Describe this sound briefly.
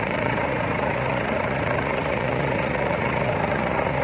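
Excavator-mounted vibratory pile hammer shaking a steel sheet pile down into the ground: a loud, steady vibrating rattle with a low hum, over the excavator's engine.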